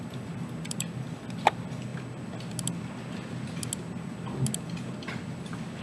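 Computer mouse button clicks, a few sharp clicks about once a second, several in quick pairs, over a low steady hum.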